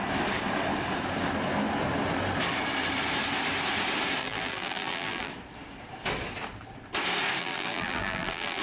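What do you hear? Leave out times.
Steady mechanical din of plywood factory machinery running.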